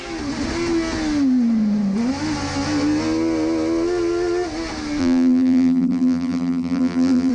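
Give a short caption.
Speedcar GTR race car's engine revving hard through a twisty course, heard from inside the cockpit.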